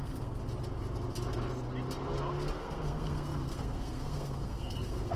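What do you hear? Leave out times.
Rally car engine under hard acceleration, heard from inside the caged cockpit, its revs climbing and dropping back several times as the driver shifts through the gears.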